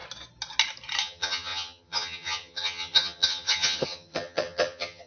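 A utensil scraping and clinking against a cup in quick, repeated strokes, emptying dissolved unflavoured gelatin into a blender jar. There are a few sharper clinks about halfway through.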